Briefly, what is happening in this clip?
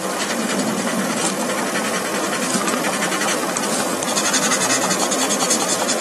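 Paper blending stump rubbing graphite into a paper tile in quick short strokes.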